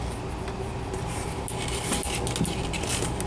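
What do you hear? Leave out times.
Clicks, taps and rubbing from a handheld camera being moved about, over a steady low hum.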